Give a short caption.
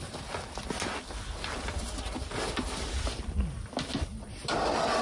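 Zipper on a soft fabric gear case being pulled open in rasping strokes, with a few short clicks and knocks as the case and tools are handled.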